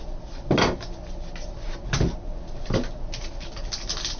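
Trading cards being handled: a few light knocks as the stack of cards is worked, then the foil wrapper of a hockey card pack crinkling from about three seconds in.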